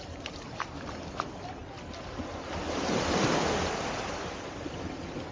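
Small waves lapping at the edge of a sandy beach, one wash swelling up about two and a half seconds in and fading away a second or so later, with a few light splashy ticks early on.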